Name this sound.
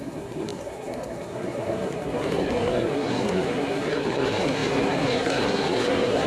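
wind noise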